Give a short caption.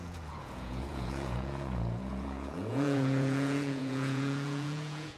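Rally car engine revving hard on a special stage, its pitch climbing and dropping sharply several times at gear changes and lifts.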